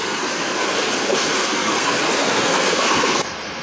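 Shallow stream water rushing steadily over a rock bed, a little quieter from about three and a half seconds in.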